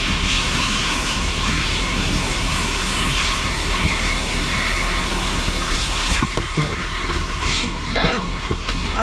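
Coin-operated car-wash vacuum running steadily, its hose sucking inside the car: a constant rushing hiss over a low hum with a steady whine. A few short knocks come in the last few seconds.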